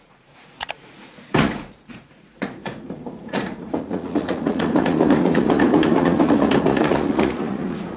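A few sharp knocks, then a wheeled suitcase rolling over a wooden hallway floor. Its rumble grows louder as it comes closer and eases off near the end.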